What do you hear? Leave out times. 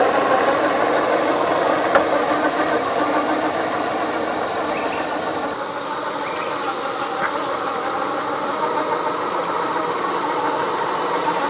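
1/10 scale RC crawler driving over rocky dirt: steady whine of its electric motor and gearbox, with a high squeal, changing abruptly a few times.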